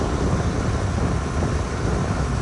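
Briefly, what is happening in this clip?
Wood-Mizer LT40 portable sawmill's engine running steadily at idle, with the blade not cutting.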